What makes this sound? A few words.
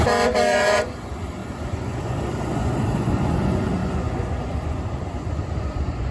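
truck air horn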